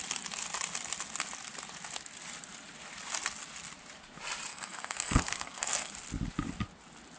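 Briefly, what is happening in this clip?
Footsteps crunching and crackling through dry fallen leaves.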